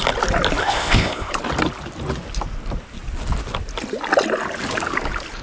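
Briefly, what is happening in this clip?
Water splashing and sloshing around a kayak, with irregular knocks against the hull and some wind on the microphone.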